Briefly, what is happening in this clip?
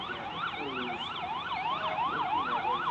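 Emergency vehicle siren in a fast yelp.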